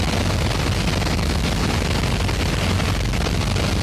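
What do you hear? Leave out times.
Piper PA-28-161 Warrior's four-cylinder Lycoming engine and propeller droning steadily under a hiss of rushing air, heard inside the cabin, in the climb-out of a go-around.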